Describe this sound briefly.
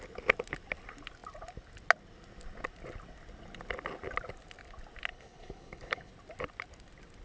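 Water sound heard underwater on a snorkel swim.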